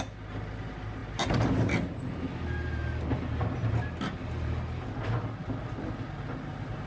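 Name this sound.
excavator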